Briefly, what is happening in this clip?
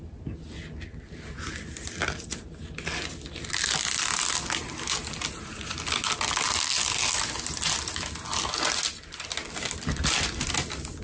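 Clear plastic sleeve around a diamond painting canvas crinkling as hands smooth it flat and handle it.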